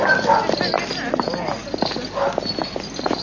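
A group of people walking and talking quietly: a run of sharp, irregular clicks and clacks, with indistinct talk among them.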